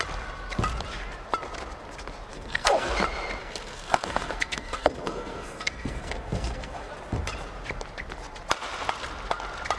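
Badminton doubles rally: sharp, irregular cracks of rackets striking the shuttlecock in a fast exchange, with court shoes squeaking on the mat as players lunge.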